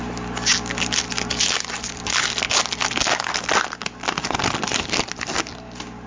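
Foil wrapper of a Bowman Chrome baseball-card pack being torn open and crinkled by hand: a run of irregular crackling rustles that dies away about a second before the end.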